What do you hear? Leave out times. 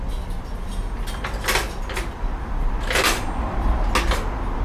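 Metal hand tools clinking and clattering as they are rummaged through in a workbench drawer.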